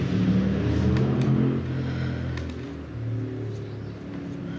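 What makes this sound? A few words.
engine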